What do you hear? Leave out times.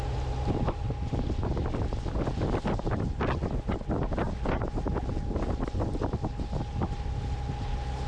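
Wind buffeting the microphone in gusts on a sailboat under engine power, over a low engine drone and a thin, steady high whine.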